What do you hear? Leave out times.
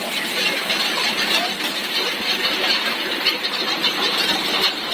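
Core-filled snack extruder production line running: a loud, steady machine noise with a hiss, as the extruded rope comes out of the die.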